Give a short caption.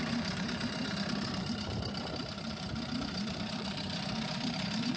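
1986 Evinrude 6 HP two-stroke outboard motor running at a low idle after a new power pack and fuel pump, with the carburettor just set.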